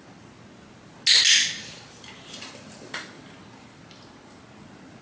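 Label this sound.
clicker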